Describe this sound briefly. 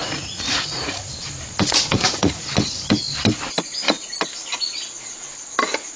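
A steady high insect drone with birds chirping.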